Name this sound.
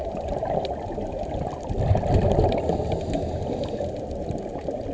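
scuba bubbles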